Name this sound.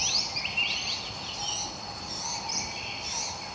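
birds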